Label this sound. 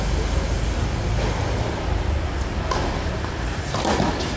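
tennis ball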